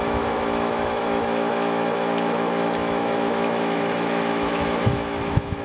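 Electric pumps of a Crown CPS-B16DN and a Robot RT-16E knapsack sprayer running together with a steady motor hum, while their water jets splash onto the concrete. About five and a half seconds in there is a click and the hum gets weaker.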